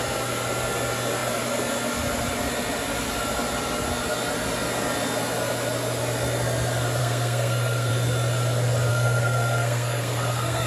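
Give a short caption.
Rotary floor machine running, its rayon-blend cleaning pad spinning on low-pile carpet.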